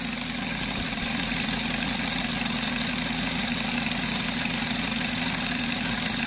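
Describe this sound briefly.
UMS 7-50cc seven-cylinder four-stroke gas radial engine turning a 22x8 propeller, running steadily.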